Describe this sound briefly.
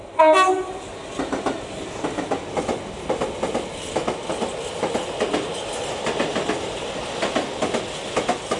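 A Class 66 diesel freight locomotive.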